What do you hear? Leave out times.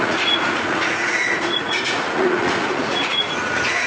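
Factory rail transfer cart rolling on steel floor rails with a steady rumble and short, repeated high squeals from its wheels.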